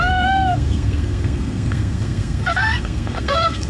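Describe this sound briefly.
A kitten meowing.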